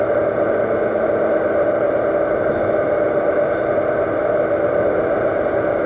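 Metal lathe running with its spindle turning: a steady, even machine hum of the motor and headstock.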